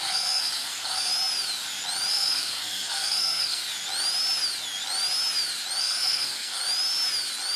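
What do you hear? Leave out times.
Angle grinder with a sanding disc grinding a spring-steel blade.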